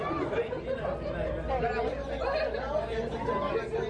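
Several people talking at once, a continuous babble of overlapping voices, over a steady low hum.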